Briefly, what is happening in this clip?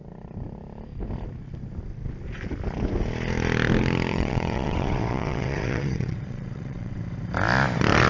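250cc four-stroke dirt bike engines revving and passing, their pitch rising and falling with each burst of throttle.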